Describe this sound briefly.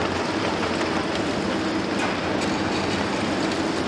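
Liebherr 954 long-front demolition excavator at work, its six-cylinder diesel engine running steadily under load with a constant, loud mechanical din.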